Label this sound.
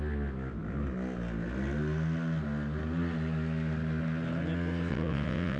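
motorcycle engine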